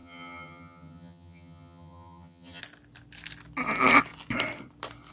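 Rustling and crinkling of fly-tying materials being handled close to the microphone. It starts about halfway in as a run of crackles and scrapes with sharp clicks, loudest a little past the middle.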